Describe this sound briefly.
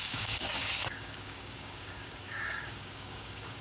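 Onions, green chillies and garlic sizzling in hot oil in a wok, with a metal slotted spoon clinking and scraping against the pan as it stirs.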